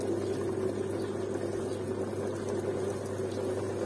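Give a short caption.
Zanussi front-loading washing machine pausing between tumbles, drum still, giving a steady hum with water running through it.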